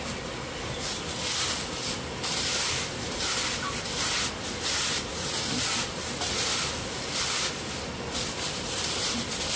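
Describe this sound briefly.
Straw broom sweeping a dirt floor strewn with litter.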